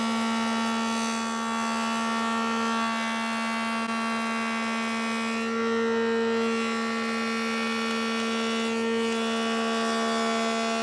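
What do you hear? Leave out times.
Whitehead Junior planer thicknesser running on its single-phase 3 hp motor, with a steady hum and whine from the motor and cutterblock.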